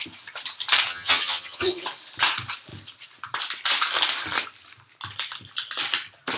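Plastic packaging crinkling and rustling in irregular bursts as kinetic foam tubs are handled and their plastic seals worked open.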